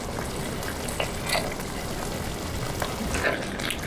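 Piperade of peppers and tomato simmering in a pot as a spatula is drawn through it: a faint sizzle with scattered small pops, the sauce being cooked down to thicken.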